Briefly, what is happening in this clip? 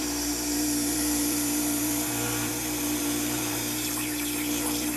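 Stock Gaggia Classic espresso machine's vibratory pump running while a shot is pulled, a steady buzz with water hiss.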